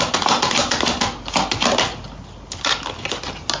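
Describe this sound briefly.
A deck of oracle cards being shuffled by hand.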